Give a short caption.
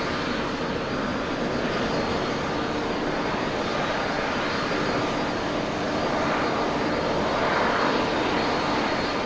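Boeing 787-8's Rolls-Royce Trent 1000 turbofan engines at takeoff thrust: a steady jet roar with a faint hum of fan tones, running through the takeoff roll, lift-off and climb-out and swelling briefly a few times.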